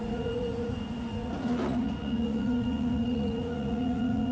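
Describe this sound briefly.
Engine running at a steady speed with a constant pitch.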